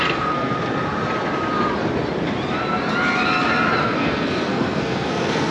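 Steady outdoor rumble and wind on the microphone, with a faint whine that rises and falls about halfway through.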